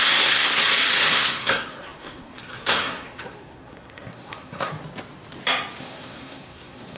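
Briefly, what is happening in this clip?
Hand winch on a bale-lifting trailer being cranked, its ratchet and gears clicking in a fast steady run as it raises a round bale.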